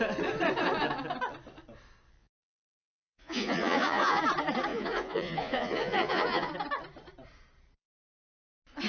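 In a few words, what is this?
laughter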